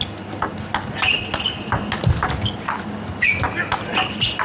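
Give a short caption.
Table tennis rally: the celluloid-free plastic ball clicking sharply off the bats and table in quick succession, with rubber-soled shoes squeaking on the court floor several times.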